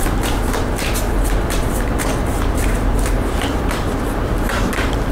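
A deck of oracle cards shuffled by hand: a run of soft, rapid card clicks, with a few sharper snaps near the end as cards are pulled and laid down on the spread.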